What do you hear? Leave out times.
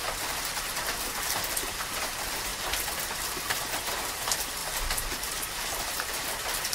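Rain falling on wet pavement and ground: an even patter with scattered small drip ticks.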